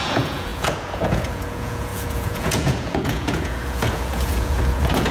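Plastic wheel-opening molding on a 2nd-gen Honda Ridgeline bedside being pulled off: a series of sharp plastic snaps and clicks at irregular intervals as its retaining clips release, over a low steady hum.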